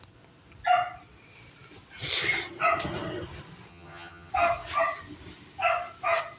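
A small dog barking in short, high yaps: one about a second in, then a run of six quick barks in the second half. Between them, around two and a half seconds in, comes a louder, hissy burst of noise.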